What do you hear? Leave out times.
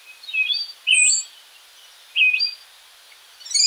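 Birds chirping and singing.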